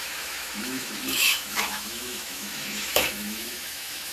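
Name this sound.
frying pan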